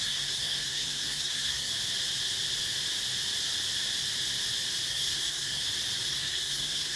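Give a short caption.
A steady, shrill chorus of insects holding a high pitch without a break.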